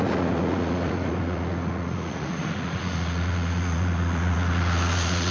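Twin-engine turboprop aircraft flying low on approach, a steady deep propeller drone that swells a little louder toward the end.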